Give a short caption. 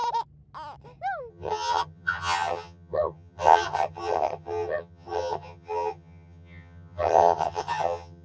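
A five-month-old baby laughing hysterically in repeated high-pitched fits, with gasping breaths in between and a couple of short pauses, over a steady low hum inside the car.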